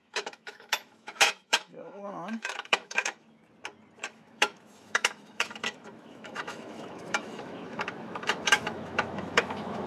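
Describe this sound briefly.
Ricochet aluminum A-arm guard plate and its mounting bolts being handled and fitted against a UTV's front A-arm: irregular metallic clinks and clicks as the bolts are started by hand.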